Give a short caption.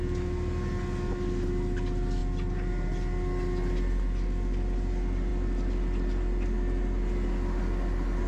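Fishing boat's engine running steadily with a loud, even drone.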